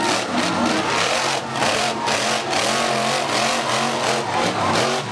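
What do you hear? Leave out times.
Monster truck engine revving hard, its pitch rising and falling again and again as the truck throttles through a freestyle run and a wheelie.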